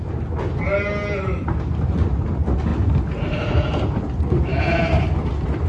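Icelandic sheep bleating three times, about a second in, at three and a half seconds and near five seconds, over the steady rustle and munching of sheep eating hay.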